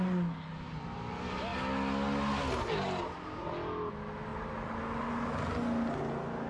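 Cars pulling out past the roadside one after another, engines accelerating, with the engine note gliding up and down through the middle as a car revs and goes by. Near the end a yellow Ford Mustang passes close.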